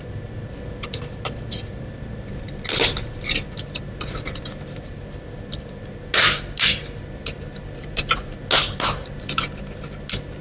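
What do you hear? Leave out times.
Wooden model-kit parts clicking and knocking as they are pressed and fitted together by hand: an irregular string of short sharp clicks.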